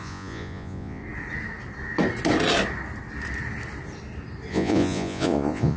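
Metal spoon scraping and knocking against a steel saucepan while stirring milk that has split into curds and whey. There are a few short scrapes about one and a half seconds in and several more near the end, over a faint steady hiss.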